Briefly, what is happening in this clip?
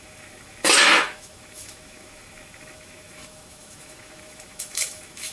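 Small hard objects handled and set down on a tabletop.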